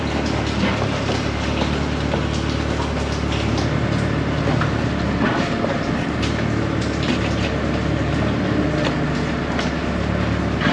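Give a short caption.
Light clicks and scrapes of a metal mesh radiator cover being handled and positioned over a motorcycle radiator, over a steady low hum.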